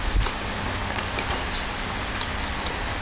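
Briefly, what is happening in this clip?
A person chewing and biting food close to the microphone.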